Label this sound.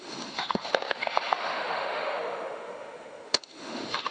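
rifle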